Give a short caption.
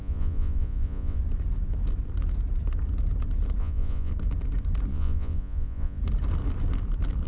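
Inside a car climbing a steep, narrow track of loose stones: a steady low rumble of engine and tyres, with frequent clicks and knocks from stones under the wheels and the body jolting.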